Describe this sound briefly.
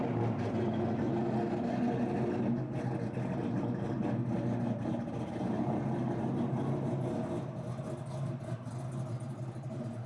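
Ford Maverick's engine running steadily at low revs, with the pitch changing briefly a few times.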